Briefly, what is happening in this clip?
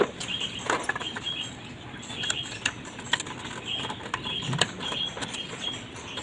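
Intermittent clicks, taps and knocks of a screwdriver and plastic air-intake parts being handled and snapped back into place.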